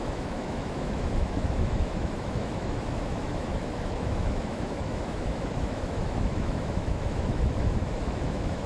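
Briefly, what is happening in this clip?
Lidder River rushing over shallow rapids and a wide bed of stones, a steady noise of fast water. Wind buffets the microphone in uneven gusts underneath.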